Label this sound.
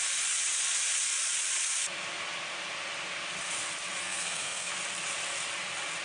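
frying food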